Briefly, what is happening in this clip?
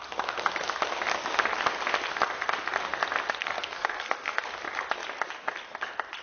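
Audience applauding.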